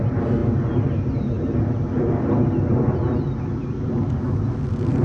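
A steady low drone like a distant engine running, over outdoor background noise.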